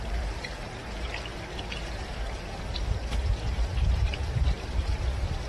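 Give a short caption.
Small countryside stream babbling and trickling, with short high splashy ticks.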